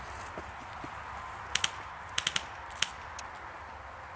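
Airsoft gunfire: short, sharp snaps, two close together a little under two seconds in, then a quick run of three, then one more about three seconds in.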